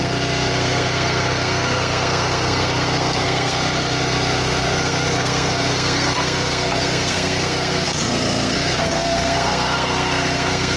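A small engine running steadily as a wooden block presses into a heap of plastic toy cars. A few sharp cracks come through as the toys give way.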